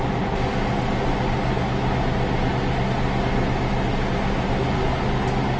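Hot peanut oil frying in an electric deep fryer: a steady, even hiss with a low hum underneath.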